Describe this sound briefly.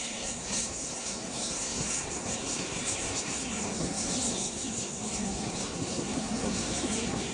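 Bell Boeing V-22 Osprey turbines running on the ground: a steady whine with a thin high tone over an even rushing noise, unchanged throughout.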